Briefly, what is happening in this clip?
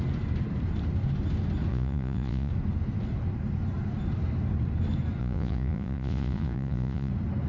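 Volvo B9SALF articulated bus heard from inside the cabin while driving: its Volvo D9B diesel engine and Voith automatic gearbox running with a steady low rumble.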